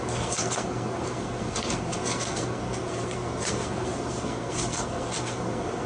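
A small package being cut open by hand: scattered crinkles of the wrapping and a few sharp snips, the loudest two close together just over half a second in.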